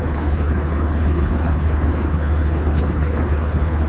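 Steady cabin noise inside an Airbus A321 in flight: a deep drone of engines and airflow under an even rushing hiss, with a faint click about three seconds in.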